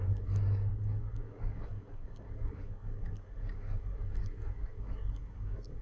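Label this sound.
rumble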